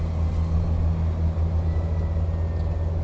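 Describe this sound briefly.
Heavy diesel dump truck engines running with a steady low drone.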